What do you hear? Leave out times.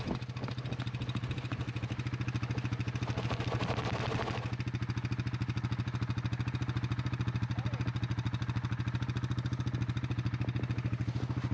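Yamaha Grizzly 700 ATV's single-cylinder engine running at a steady pitch.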